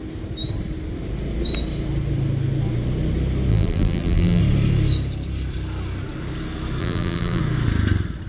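A motor vehicle's engine passing by: a low drone that grows louder to a peak near the middle and dies away about a second before the end. A few short, high chirps sound over it.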